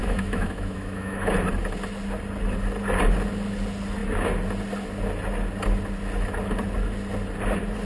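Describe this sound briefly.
Motorboat engine running steadily under way.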